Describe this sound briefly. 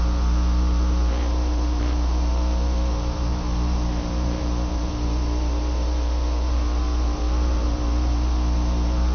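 Steady electrical mains hum with its overtones from a VHS tape whose audio track is blank.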